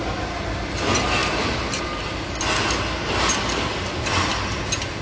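Metal tool clicks and scrapes as a ring spanner and screwdriver work the valve-clearance adjusting screws and lock nuts on the rocker arms of a Deutz TD 2011 L04 engine, coming irregularly about once or twice a second over a steady low hum.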